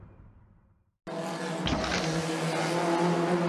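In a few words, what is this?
car crash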